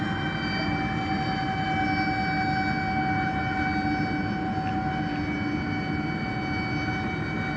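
Electric ducted fans of a radio-controlled Airbus A330 model airliner in flight, giving a steady high-pitched whine over a rushing hiss.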